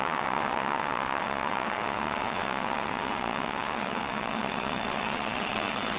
The leaning clock of Belfast which would have passers from the Lagan River or the City Centre, had very few people completing their government-issued daily activity. There were more cars and buses then there were people.